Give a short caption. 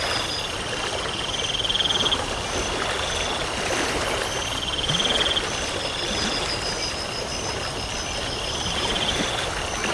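Nature ambience.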